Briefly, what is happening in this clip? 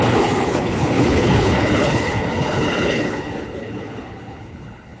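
Electric commuter train passing close by on the track.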